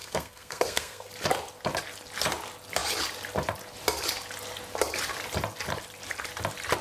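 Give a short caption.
A metal spoon stirring and tossing raw chicken pieces and chopped onion in a wet marinade in a stainless steel bowl.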